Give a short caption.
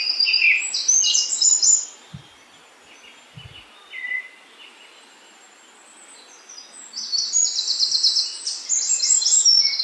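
Several small birds singing.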